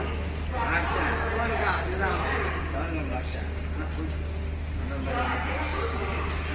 India, Karnataka, Bangalore, railway station, train